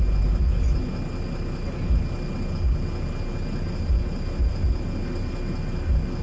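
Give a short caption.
Interior of a LiAZ 5292.22 city bus under way: a steady low rumble of engine and road, with a faint steady whine above it and scattered low thumps.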